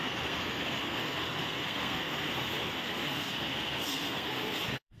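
Heavy rain pouring steadily, a dense even hiss that cuts off abruptly about four and a half seconds in.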